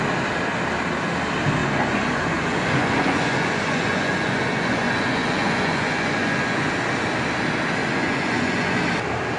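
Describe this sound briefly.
Heavy diesel machinery running steadily: a terminal tractor and a log-handling excavator with a grapple working, with a low engine hum under a dense mechanical noise.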